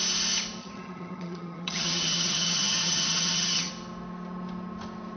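Power drill running in two bursts, the first stopping under half a second in and the second lasting about two seconds, as bolts are taken out to remove a rear bumper. A steady low hum runs underneath, and there is a sharp click near the end.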